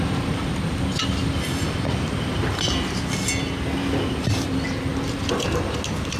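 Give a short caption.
Metal clicks and clinks of a small portable LPG gas cylinder's screw-on burner head being taken off and fitted onto a replacement cylinder, the old one having run empty.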